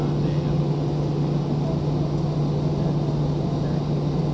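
Cabin noise of an Airbus A320-family airliner taxiing: the jet engines running at low thrust give a steady, even hum with a constant low drone under it.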